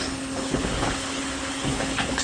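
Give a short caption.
Thermoforming production machinery running: a steady hum under frequent, irregular clanks and clicks.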